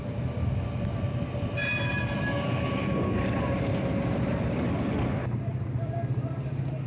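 A Translohr rubber-tyred tram passing close by: its warning horn sounds at the start and again, louder, about one and a half seconds in, over a steady whine and a rush of running noise that peaks as it goes by around three seconds in and drops off suddenly about five seconds in.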